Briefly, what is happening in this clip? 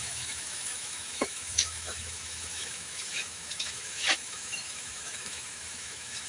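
Vegetables and pork sizzling faintly in a metal wok, a steady high hiss. A metal spoon stirs and knocks against the pan now and then, giving sharp clicks and scrapes.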